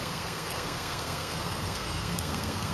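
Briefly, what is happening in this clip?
Light rain falling: a steady hiss with scattered drips ticking now and then.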